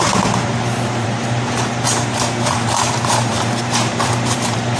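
A spoon stirring fried potato cubes in a metal baking pan, with irregular light knocks and scrapes against the pan. A low steady hum runs underneath.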